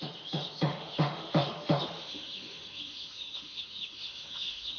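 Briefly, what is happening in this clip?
Dense, continuous high-pitched peeping of a large flock of day-old broiler chicks.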